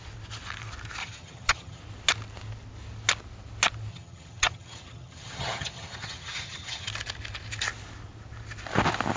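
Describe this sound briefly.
Damp wooden matches struck against a matchbox and failing to catch: scattered sharp clicks and snaps.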